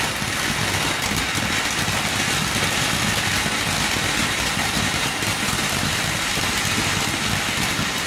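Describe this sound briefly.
Ground firework fountain spraying sparks with a steady hissing rush and a few faint crackles.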